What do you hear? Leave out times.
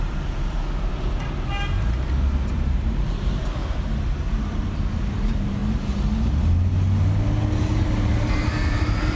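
Car engine idling, heard from inside the cabin while stopped in traffic, with the rumble of surrounding traffic.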